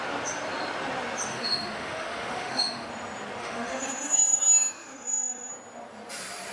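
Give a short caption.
Sapporo City 3300-type streetcar rolling slowly into a stop, its steel wheels giving short high squeaks on the rails.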